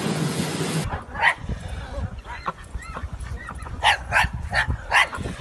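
For the first second, wind and water noise rush past a speeding motorboat. Then a small puppy gives a string of short, high yips and barks, some with a whimpering rise and fall in pitch.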